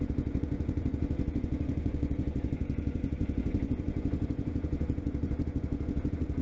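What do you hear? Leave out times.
Kawasaki Ninja 250 motorcycle engine idling steadily while the bike is stopped.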